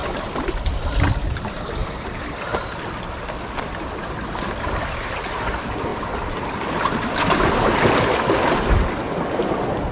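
Surf washing in along the shore, a steady rushing; one wave swells and fades about seven and a half seconds in.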